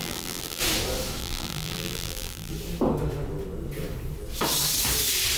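Two bursts of hissing, the second louder and longer near the end, with a single sharp click between them.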